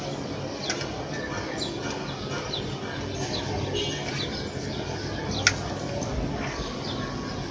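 Scissors cutting through the thin plastic of a large water bottle, with one sharp click a little before five and a half seconds in. Short high chirps recur throughout over a steady low hum.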